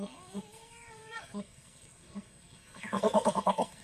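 Goat bleating twice: a long, steady bleat in the first second and a half, then a louder, quavering bleat near the end.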